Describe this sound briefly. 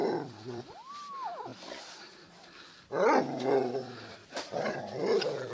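A dog growling in rough play with a cat, its growls rising and falling in short bouts.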